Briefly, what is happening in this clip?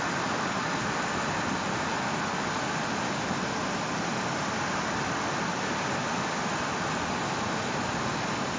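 Torrent of muddy water pouring from a drainage pumping station's outlet pipes, past their flap gates, into the channel below: a loud, steady rush.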